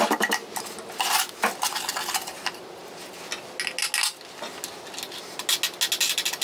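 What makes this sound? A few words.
drill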